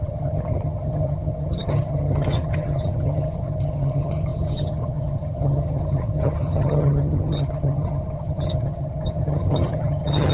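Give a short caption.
A vehicle driving slowly along a rough dirt road, with a steady low rumble of engine and tyres.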